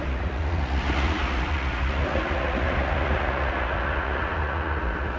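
Seaside ambience: wind rumbling on the microphone under the wash of calm sea waves, the wave hiss swelling about a second in and holding.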